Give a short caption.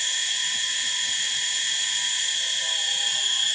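Samsung washing-machine universal motor running on a low-voltage bench DC supply, its whirring whine slowly rising in pitch and getting louder as the supply voltage is turned up from 12 V to about 24 V.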